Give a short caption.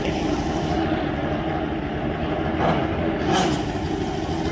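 Drag-racing motorcycle engines running at the strip.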